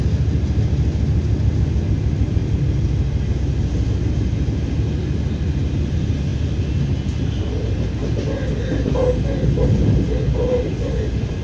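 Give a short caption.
Steady low rumble of an ES2G Lastochka electric train running, heard from inside the passenger car.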